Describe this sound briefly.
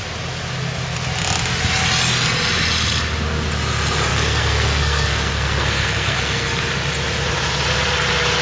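Wind getting up outdoors.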